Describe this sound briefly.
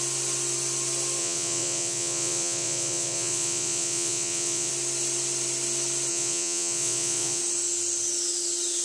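Milltronics CNC mill running a chamfer bit on a metal carb spacer under flood coolant, a steady machine drone with a hiss of coolant spray.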